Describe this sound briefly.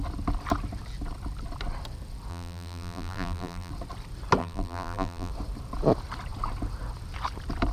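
Fishing kayak on the water while a fish is played on a jigging rod and reel.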